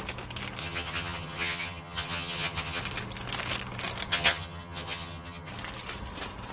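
Plastic packaging crinkling and rustling as small toy parts are handled, with scattered small clicks and one sharper click about four seconds in.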